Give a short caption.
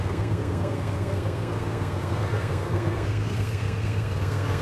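Snowmobile engines running, a loud steady drone with no clear revving.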